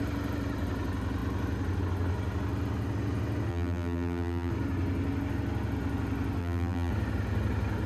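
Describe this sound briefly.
Honda RVF400 NC35's 400 cc V4 engine idling steadily through an aftermarket Penske silencer.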